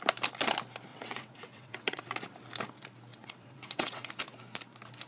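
Foil wrapper of a small trading-card pack crinkling and crackling in the fingers as it is picked and torn open by hand, in irregular bursts of small crackles.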